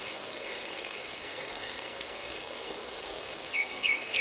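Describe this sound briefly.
Steady rain hiss.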